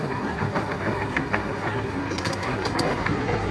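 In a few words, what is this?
diesel engine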